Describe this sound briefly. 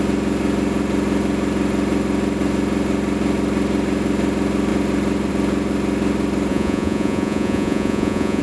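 Whirlpool Indiana 1400 front-loading washing machine in its spin cycle, the drum spinning fast with a steady, unchanging hum of low tones over a mechanical rush.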